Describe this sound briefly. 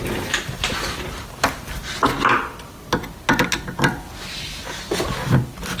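Hands gripping and unscrewing a 7-inch resin fiber sanding disc and its stiff backing pad from a stopped motor's threaded arbor: scattered light clicks and rubbing.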